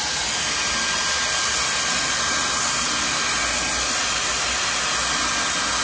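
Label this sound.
hair dryer brush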